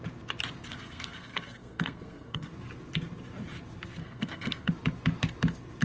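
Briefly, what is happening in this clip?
Small plastic spoon stirring gummy candy mix in a plastic tray well, clicking and scraping against the hard plastic sides and bottom in light, uneven taps.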